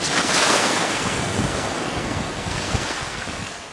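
Ocean surf on a sandy beach, with wind blowing across the microphone; a wave swells up loudest about half a second in, then the wash eases off slowly.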